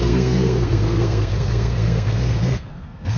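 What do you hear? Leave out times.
Gas-powered string trimmer running steadily as it cuts overgrown grass off a concrete walkway.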